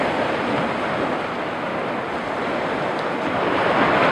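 Sea surf washing on a rocky shore, a steady rushing hiss that ebbs and then swells louder near the end.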